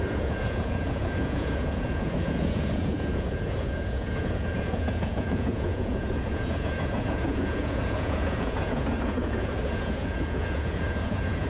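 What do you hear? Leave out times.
Cars of a long freight train (boxcars, tank cars and autoracks) rolling past close by: a loud, steady rumble and clatter of steel wheels on the rails.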